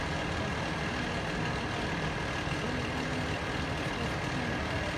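Fire engine's diesel engine idling steadily.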